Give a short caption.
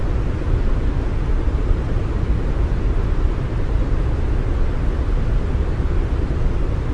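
Steady low rumbling noise, with no clear tone or rhythm.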